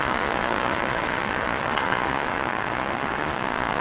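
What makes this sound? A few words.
traffic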